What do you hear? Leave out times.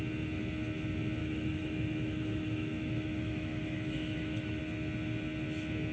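Boeing 737-800's CFM56-7B jet engine heard inside the cabin during the climb-out after takeoff: a steady rush of engine and air noise with a constant low hum and steady higher tones.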